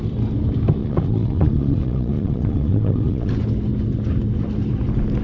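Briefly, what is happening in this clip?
A steady low hum with wind and water noise from a fishing kayak on the water. A few sharp clicks from the baitcasting rod and reel being handled stand out.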